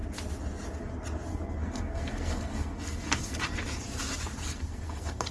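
Paper booklet pages being handled and turned, a run of irregular soft rustles and clicks, over a steady low hum.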